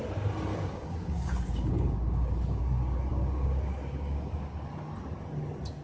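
Pigeons bathing in a shallow metal tray of water: light splashing and a couple of sharp clicks, about one and a half seconds in and again near the end, over a steady low rumble.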